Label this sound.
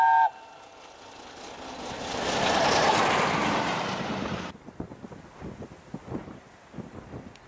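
steam train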